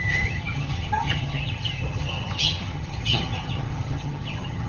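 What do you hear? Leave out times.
Young turkeys calling while they feed, with short, scattered peeps and whistled notes that rise or fall quickly in pitch, mixed with a few sharp taps, over a low steady hum.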